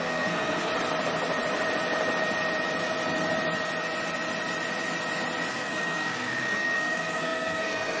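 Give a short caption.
Helicopter turbine engine and rotors heard from inside the cabin during takeoff and climb: a steady high whine over a steady mechanical drone with several held tones.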